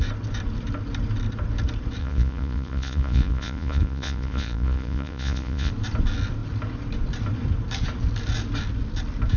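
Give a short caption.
Wind buffeting the microphone over the steady rolling rumble of a bicycle-towed dog trailer on an asphalt path, with frequent small rattles and clicks from the trailer and its tow bar over bumps.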